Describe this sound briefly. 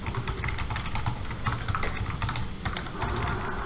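Typing on a laptop keyboard: irregular runs of keystroke clicks over a steady low rumble.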